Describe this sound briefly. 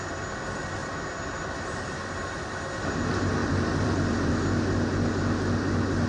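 Steady running noise of a corrugated-box flexo folder gluer line and its palletizer and roller conveyors.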